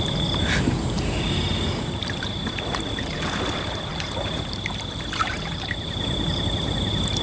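Soft water sloshing and trickling under a steady, high-pitched insect trill, with a few faint ticks.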